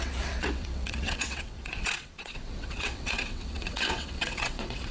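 Plastic protective sheath clicking and scraping as a Rapala fillet knife is worked out of it by hand: a run of irregular sharp clicks, the loudest about two and four seconds in.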